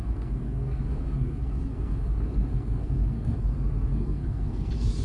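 A steady low rumble, with a faint brief hiss near the end.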